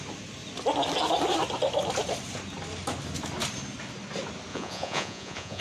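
Saanen goat giving a rough call about half a second in, lasting under two seconds, with bucks in rut competing for a doe. A steady low hum runs underneath, and a couple of sharp knocks come a little later.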